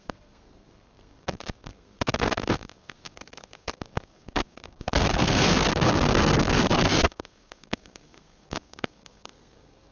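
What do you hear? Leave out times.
Analog FPV video link static as recorded by the goggles: a low hiss with a faint wavering hum, broken by crackles and short bursts.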